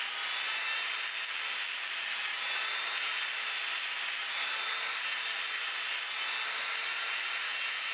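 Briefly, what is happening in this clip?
A Dremel rotary tool with a small grinding stone runs steadily, whining at a high pitch while it grinds down the heads of the old rivets on a tractor brake shoe, so the rivets can be driven out and the worn lining removed.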